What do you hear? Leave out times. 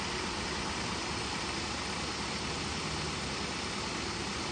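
A steady, low engine hum under a constant hiss, like a vehicle idling.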